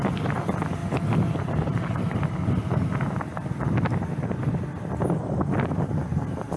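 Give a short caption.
Wind buffeting the microphone of a helmet-mounted camera on a moving e-bike: a steady low rumble with scattered small clicks.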